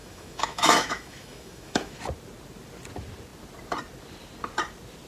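Scattered light clicks and taps of small objects being handled on a tabletop, with a short, louder scrape a little after half a second in.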